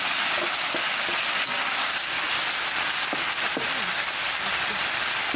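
Canned fish in tomato sauce poured into hot oil and fried garlic in a wok, setting off a loud, steady sizzle that starts suddenly as it goes in.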